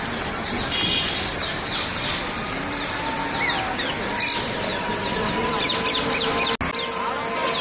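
Outdoor ambience: clusters of short, high falling chirps over a steady background hiss, with a faint steady hum.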